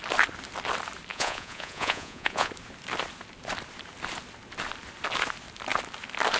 001 - Footsteps On Gravel B
Field-Recording, Footsteps, Rocks, Gravel, Walking, Foley